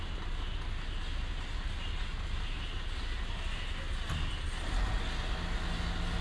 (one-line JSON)
{"title": "haan, zum alten güterbahnhof, div. fahrzeuge", "description": "aufnahme nachmittags im frühjahr 07\nsoundmap nrw:\nsocial ambiences, topographic fieldrecordings", "latitude": "51.19", "longitude": "7.00", "altitude": "135", "timezone": "GMT+1"}